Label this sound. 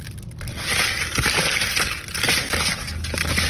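eels in salt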